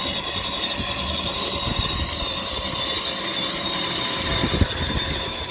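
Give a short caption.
Battery-powered ride-on toy car, a Nissan GT-R replica, driving along: its electric drive motors and gearboxes give a steady whine, while its wheels rumble over the asphalt with a few brief knocks.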